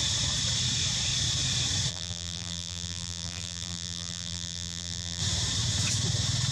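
Steady insect chorus, a continuous high buzz, over a low rumble that grows a little louder about five and a half seconds in.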